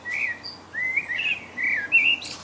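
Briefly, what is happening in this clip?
A small bird singing.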